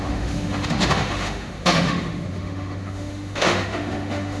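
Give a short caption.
Diesel engine of a wheeled material handler running steadily while its grapple tears at an armored truck's steel body.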